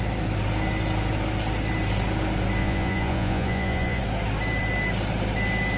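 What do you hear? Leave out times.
Diesel engines of road-construction machines, a motor grader and a backhoe loader, running.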